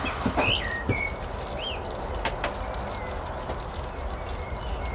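Small birds chirping: several short, high whistled notes, some rising and some falling, most in the first two seconds and fainter ones later. Two light clicks come about two and a half seconds in.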